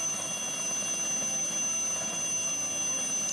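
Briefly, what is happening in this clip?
Aérospatiale Alouette II turbine helicopter in flight: its Artouste turboshaft gives a steady high-pitched whine over a constant rushing engine and rotor noise.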